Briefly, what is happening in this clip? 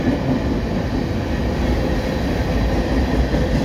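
Cars of a CSX mixed manifest freight train rolling past close by: steady, loud wheel-on-rail noise and rumble from the passing hoppers, tank cars and boxcars.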